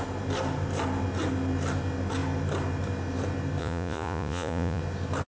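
Metal spoon scraping and stirring flour and cocoa powder through a steel mesh sieve, in an even rhythm of about two to three strokes a second over a steady low hum. The sound cuts off suddenly near the end.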